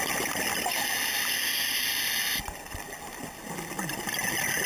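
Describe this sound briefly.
Scuba breathing underwater through a regulator.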